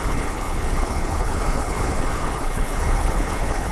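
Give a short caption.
Wind rushing over the microphone together with the steady drone of a Hero Xpulse 200 4V motorcycle's single-cylinder engine while riding at speed.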